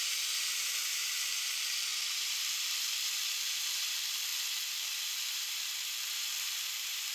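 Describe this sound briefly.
Chicken breasts sizzling inside a closed electric contact grill.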